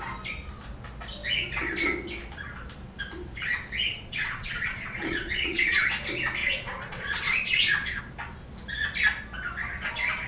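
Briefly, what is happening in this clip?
Piston ring being fitted into its groove on a piston by hand: faint metal clicks and scrapes, with repeated short squeaky chirps throughout.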